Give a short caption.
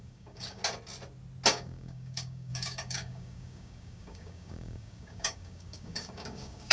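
Irregular metal clicks, clinks and knocks of parts and fasteners being handled while a RIDGID 10-inch table saw is assembled, with a few louder knocks.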